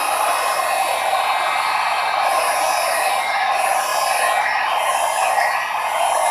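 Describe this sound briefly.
Electric heat gun running steadily, its fan blowing a constant airy hiss.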